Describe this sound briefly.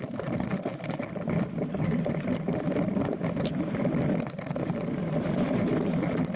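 Mountain bike riding over a dirt singletrack, heard from a camera on the bike: a continuous rumble of the tyres and rushing air, broken by constant clicks and rattles of the bike jolting over roots and bumps.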